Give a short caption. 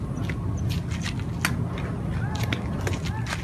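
Badminton rackets striking a shuttlecock in a rally.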